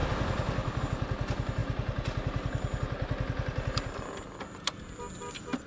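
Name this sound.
motorcycle engine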